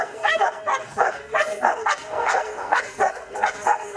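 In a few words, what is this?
dog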